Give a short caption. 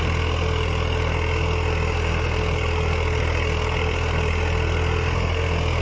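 Al-Ghazi tractor's diesel engine running steadily under load as it pulls a five-tine cultivator through the soil, with a deep rumble and a steady whine.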